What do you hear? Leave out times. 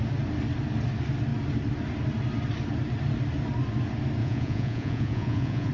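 Steady low rumble with an even hiss above it, typical of a Korean barbecue tabletop grill's exhaust ventilation running, with meat sizzling on the grill. A few faint clicks of chopsticks or utensils.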